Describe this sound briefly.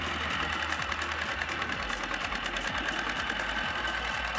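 Single-cylinder diesel engine of a two-wheel walking tractor running steadily with a fast knocking beat, under load as it pulls a trailer of rice sacks through mud.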